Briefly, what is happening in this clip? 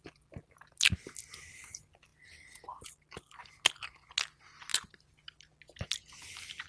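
A person chewing a mouthful of pita wrapped around gyro meat and Greek salad, close to the microphone: faint, irregular wet clicks and crunches.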